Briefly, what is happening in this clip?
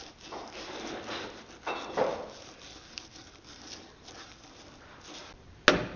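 Glue brush dabbing and scraping on a leather boot sole.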